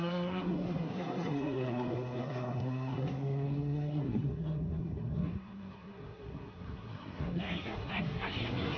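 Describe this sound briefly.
Folkrace cars racing on a dirt track, their engines revving up and down repeatedly as they take the corners, more than one engine at a time.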